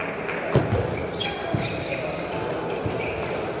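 Table tennis ball clicking off rackets and the table in a short doubles rally: a handful of sharp clicks, mostly in the first two seconds.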